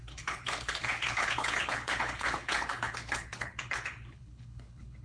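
A small audience clapping for about four seconds, then dying away.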